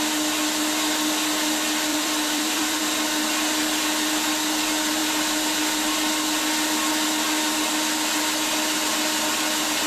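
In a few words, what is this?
meat grinder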